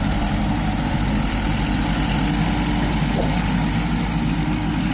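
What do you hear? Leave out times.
Diesel engines of farm tractors and a hydraulic crawler excavator running steadily while the excavator digs and loads mud.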